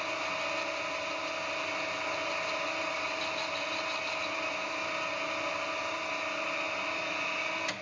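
Metal lathe running steadily with a constant whine of several tones while a carbide tool feeds along a UHMW plastic rod without coolant. A click comes near the end, after which the higher whine drops away and the sound goes slightly quieter.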